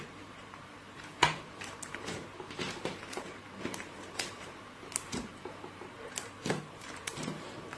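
Bubbly glue-and-dish-soap slime being stretched, folded and squeezed by hand: faint, irregular sticky clicks and pops, one louder pop about a second in.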